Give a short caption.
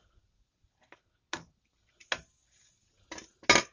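Scattered metal clinks and knocks from handling a car's front strut assembly and its coil spring held in spring compressors.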